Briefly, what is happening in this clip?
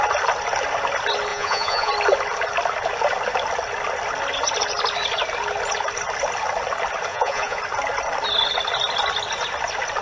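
Steady trickling water, like a small stream.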